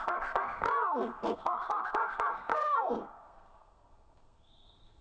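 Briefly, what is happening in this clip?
Barred owl hoot imitation, a locator call given to make a roosted turkey gobbler gobble.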